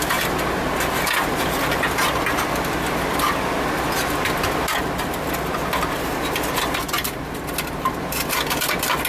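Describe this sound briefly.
Rusted pressed-steel toy forklift body parts being handled and turned over on a workbench: irregular sharp metal clinks and knocks.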